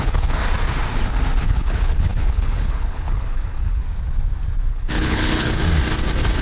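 Wind buffeting the microphone: a loud, gusting low rumble. About five seconds in it cuts to a different outdoor background with a faint low hum.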